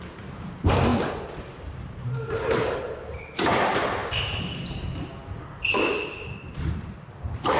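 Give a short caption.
Squash rally.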